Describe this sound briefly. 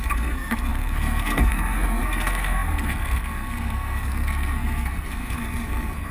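Land Rover Defender driving slowly along a rough, overgrown lane, with a steady low rumble from the engine and the running gear over the track.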